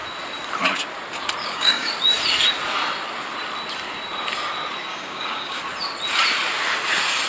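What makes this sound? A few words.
rustling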